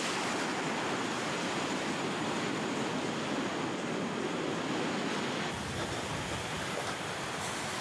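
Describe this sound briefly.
Ocean surf breaking on a rocky shore.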